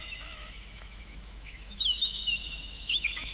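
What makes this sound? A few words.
bird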